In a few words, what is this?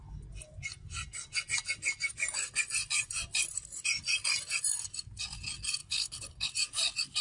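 rotary tool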